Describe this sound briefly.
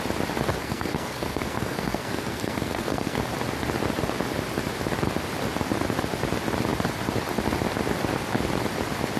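Steady rain falling on the trees and ground, mixed with the rushing of floodwater pouring across a flooded woodland trail.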